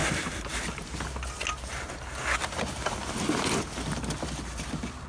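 Hands working in an engine bay around the coolant temperature sensor's hoses and wiring: scattered light clicks and short rustles of plastic and rubber being handled.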